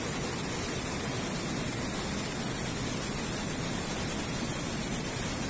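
Tsudakoma weaving loom running at speed with its mechanical tuck-in device working: a loud, steady machine noise with a strong high hiss.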